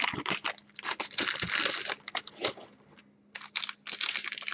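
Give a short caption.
Foil wrappers of Panini Chronicles football card packs crinkling and being torn open by hand, in long bursts with short pauses between packs.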